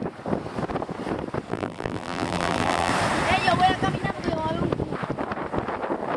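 Wind buffeting the microphone over small waves washing on a beach, with a louder surge of noise about two and a half seconds in. Brief voices come through about three and a half to four and a half seconds in.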